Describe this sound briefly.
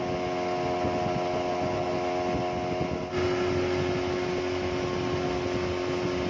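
Outboard motor of a small boat running steadily at a constant cruising speed.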